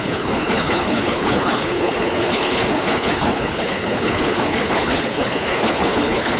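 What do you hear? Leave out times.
Electric commuter train accelerating past the platform.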